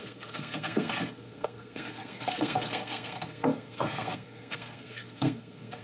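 Cardboard egg-carton pieces handled and set down in a plastic tub: soft rubbing and scraping with a few sharp taps, the loudest about three and a half seconds in.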